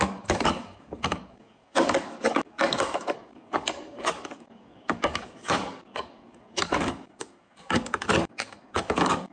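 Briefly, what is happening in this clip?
Plastic and glass toiletry and makeup containers being set down and knocked into clear acrylic drawer organizers.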